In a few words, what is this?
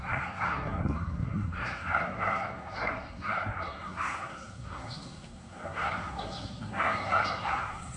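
dog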